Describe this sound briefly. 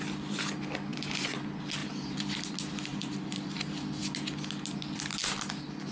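Small clear plastic accessory packets being handled and opened by hand.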